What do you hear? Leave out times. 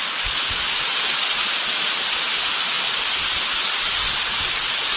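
Thin, multi-tiered waterfall spilling down a rock face into a rocky pool: a steady, even rushing hiss of falling water, with a few brief low thumps now and then.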